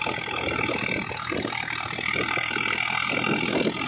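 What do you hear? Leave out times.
Swaraj 744 FE tractor's three-cylinder diesel engine running steadily under load while it works through deep mud.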